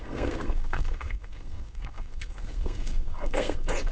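Close-miked chewing of a mouthful of rice in egg sauce, with many short mouth clicks and smacks. Near the end a wooden spoon scoops into the glass bowl.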